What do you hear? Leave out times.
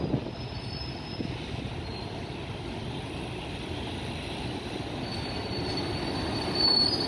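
JR Freight EF510 electric locomotive hauling a container freight train past at close range.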